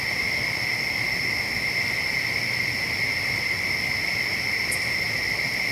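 A faint, steady high-pitched whine made of two constant tones held without change, over a light hiss.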